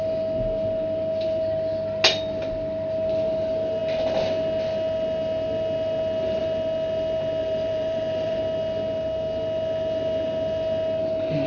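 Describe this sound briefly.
A steady, high-pitched electrical whine.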